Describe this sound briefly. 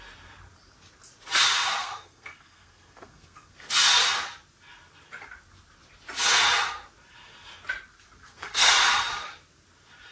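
A man breathing out hard with each rep of a dumbbell chest exercise.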